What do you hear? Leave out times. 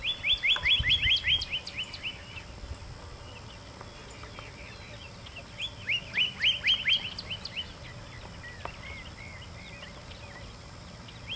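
Pyrrhuloxia singing.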